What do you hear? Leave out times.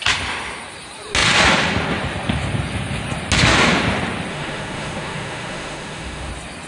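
Aerial firework shells bursting overhead.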